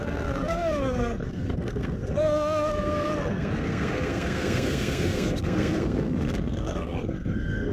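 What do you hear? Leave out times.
Riders on a Mack Rides spinning steel roller coaster yelling and whooping.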